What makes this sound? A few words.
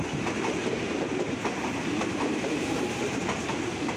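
train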